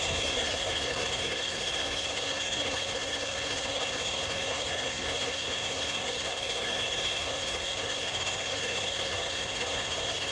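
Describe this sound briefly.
A Rottler F90Y CNC machining center's end mill milling the cast-iron fire deck of a Caterpillar 3500 engine block.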